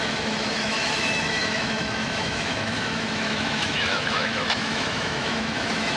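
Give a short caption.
Long intermodal freight train of double-stack well cars rolling past close by: a steady, loud rumble and clatter of steel wheels on rail, with occasional thin high squeals.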